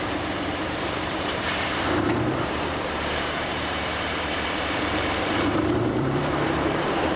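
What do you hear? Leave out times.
Rába-Steiger articulated tractor's diesel engine working under load, pulling a disc roller over a silage pile.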